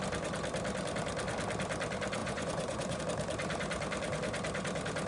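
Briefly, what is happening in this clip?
Embroidery machine stitching at a fast, even rate, sewing down a tack-down line that secures an appliqué fabric piece in the hoop.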